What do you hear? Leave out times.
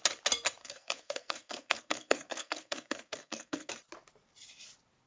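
Wire balloon whisk beating egg and sugar in a glass bowl.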